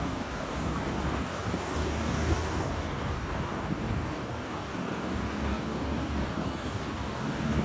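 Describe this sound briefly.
Steady city road traffic: cars and trucks running past.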